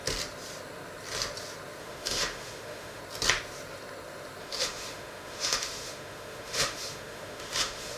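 Kitchen knife dicing an onion on a cutting board: about nine separate cuts, roughly one a second, the loudest near the end.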